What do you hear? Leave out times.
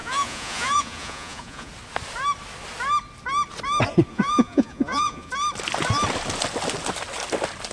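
Paradise shelducks giving alarm calls at a dog.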